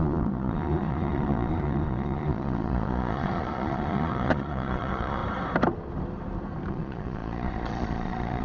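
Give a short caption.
Wind and road rumble picked up by a bicycle-mounted camera while riding, with city traffic noise behind.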